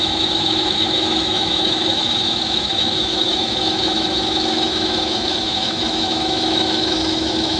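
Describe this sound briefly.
Horizontal metal-cutting band saw running with its blade cutting through a black steel pipe: a steady mechanical drone with a high-pitched whine that holds evenly throughout.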